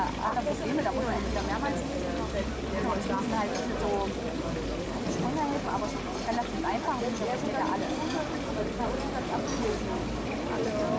Sternplatz Coffee Store, Bayreuth, Deutschland - Sternplatz Coffee Store
Sternplatz - Coffee Store